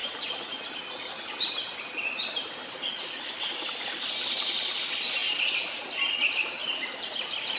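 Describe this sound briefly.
A dense chorus of many songbirds chirping and trilling at once, thickening and thinning in waves, over a steady rush of flowing water.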